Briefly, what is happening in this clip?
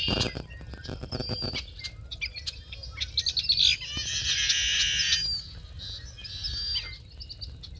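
Marsh birds at dawn picked up by a parabolic dish microphone: many overlapping songs, chirps and calls.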